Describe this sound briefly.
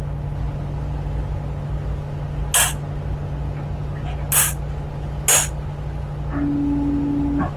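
A tugboat's engine hums steadily, heard from inside the wheelhouse.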